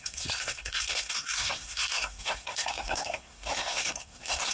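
Small plastic bags of diamond-painting drills crinkling and rustling as they are handled, in soft irregular crackles with a couple of louder ones near the end.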